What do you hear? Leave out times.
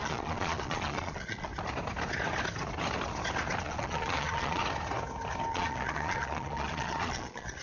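Passenger train running at speed, heard from an open coach door: wheels clattering and the coach rattling over the track, with rushing wind.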